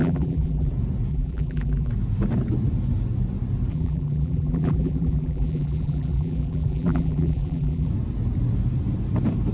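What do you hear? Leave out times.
Steady low rumble of a car's tyres and engine on a wet road, heard inside the cabin.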